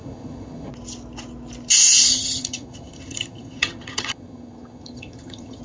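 A plastic bottle of Coca-Cola twisted open about one and a half seconds in, with a short, loud hiss of escaping gas that fades within about half a second. A couple of faint clicks follow, and near the end the cola starts pouring into a cup.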